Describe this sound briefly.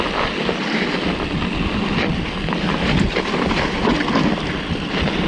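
Mountain bike rolling along a snow-covered trail: steady tyre rumble on snow with wind buffeting the camera's microphone, and scattered sharp knocks and rattles from the bike going over bumps.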